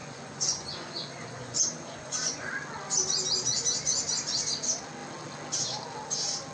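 Caged sogon songbird chirping: sharp high-pitched chirps, a rapid trilled phrase about two and a half to four and a half seconds in, then more chirps.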